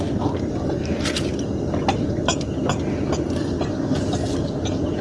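Gill net being hauled in by hand over a boat, giving scattered small clicks and crackles over a steady low rumble.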